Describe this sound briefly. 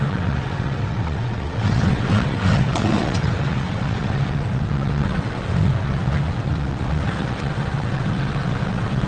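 Lifted 4x4's engine running at low revs with the throttle rising and falling as it crawls over rocky ground, with a few sharp knocks now and then.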